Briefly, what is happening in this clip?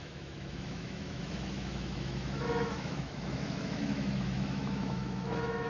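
Amtrak locomotive horn sounding the grade-crossing signal, long, long, short, long, as the Sunset Limited heads off toward the next crossing.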